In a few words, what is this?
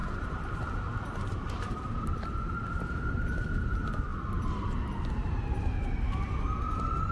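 siren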